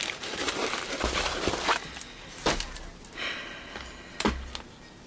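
Rustling of kit packaging being handled, dense at first, then a few separate sharp knocks, the loudest about four and a half seconds in.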